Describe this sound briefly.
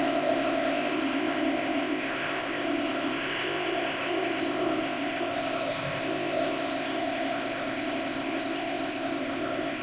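Power drill spinning a wire wheel brush at speed, its motor giving a steady whine whose pitch dips slightly now and then as the steel chuck of a 1930s IXION hand drill is pressed against the bristles to scrub off rust.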